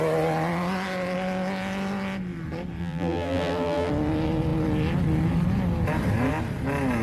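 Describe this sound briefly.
Off-road race buggy engines accelerating hard off a dirt start, the engine pitch climbing and dropping again and again through gear changes as one buggy after another pulls away.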